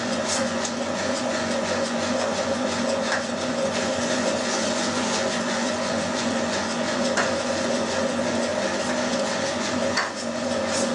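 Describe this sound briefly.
Electric meat grinder running steadily under load, its motor giving a constant hum as fatty pork is pushed through it onto the finest plate. A few sharp knocks sound over the hum.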